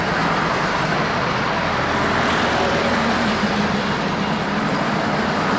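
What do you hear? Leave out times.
Rolling-highway freight train, road lorries carried on low-floor wagons, passing close by.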